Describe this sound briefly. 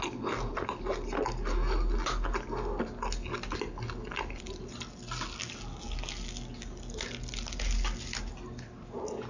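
Close-miked eating of crispy croffles (croissant-dough waffles): crunchy bites and chewing with crackly mouth sounds.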